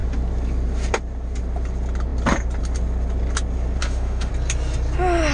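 Semi truck's diesel engine idling, a steady low drone heard inside the cab, with a few sharp clicks over it.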